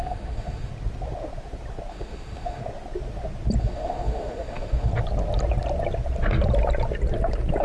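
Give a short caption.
Muffled underwater water noise heard through a camera's waterproof housing.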